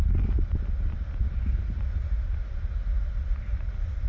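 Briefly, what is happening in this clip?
Wind buffeting the microphone: a continuous low rumble that rises and falls.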